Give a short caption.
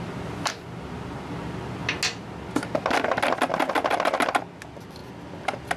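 Metal-cased batteries clicking and clattering against each other and the wooden rails as a cell is pulled from the bottom of a gravity-fed battery dispenser and the stack above drops down.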